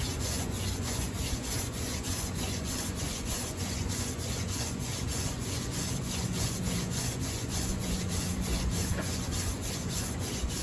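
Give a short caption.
Hand drill fire-by-friction: a wooden spindle spun back and forth between the palms, grinding into a fireboard cut from a 2x6 board to build up an ember. A steady dry rasping of wood on wood, in rapid, even strokes.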